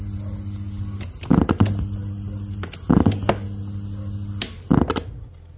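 Cassette player giving a steady mains hum, broken by three groups of loud clicks and clunks from handling or its controls about one and a half, three, and four and a half seconds in. The hum cuts out after the last clunks.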